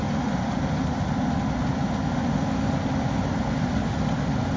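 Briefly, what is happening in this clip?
A large diesel construction machine's engine running steadily: a constant low drone that does not rise or fall.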